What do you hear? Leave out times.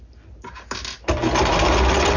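Electric sewing machine stitching a hem through heavyweight fabric, running in steady stretches.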